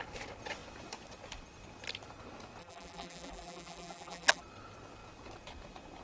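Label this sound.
footsteps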